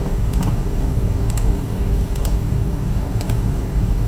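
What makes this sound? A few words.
computer keyboard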